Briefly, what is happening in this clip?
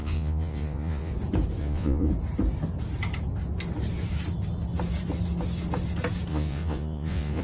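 Cloth rubbing and wiping along a painted wooden chair's arms and frame, with a few light knocks of hand or cloth against the wood, over a steady low background rumble.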